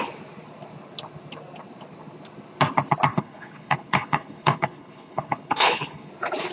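Foosball being played on a Tornado table: sharp clacks of the ball being struck by the plastic men and knocking against the table. A quick run of clacks comes about two and a half seconds in, more follow, and two louder hits with a short ring come near the end.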